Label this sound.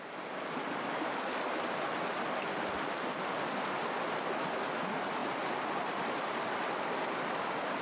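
stream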